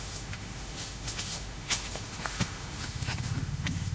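Outdoor ambience: a steady low rumble that grows louder near the end, with scattered short clicks and scratches, the sharpest about two seconds in.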